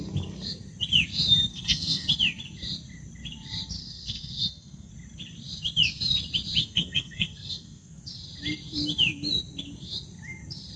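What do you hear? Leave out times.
A bird singing in short phrases of quick, high chirps, one phrase after another for the first two-thirds.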